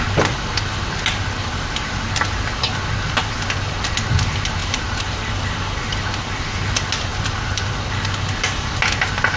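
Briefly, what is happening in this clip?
Burning firewood crackling: irregular sharp pops and snaps over a steady hiss.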